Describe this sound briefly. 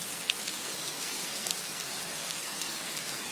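Heavy rain falling steadily on asphalt and parked cars: a dense, even hiss with scattered sharp drop hits close by.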